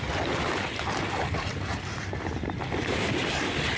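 Leafy weed stems and dry stalks rustling as they are pushed aside by hand, with many small clicks and crackles, growing a little louder near the end.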